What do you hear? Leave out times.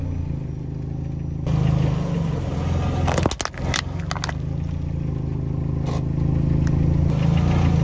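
Car tyre rolling slowly over plastic bottles, toys and candy and crushing them.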